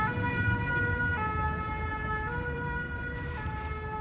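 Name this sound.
siren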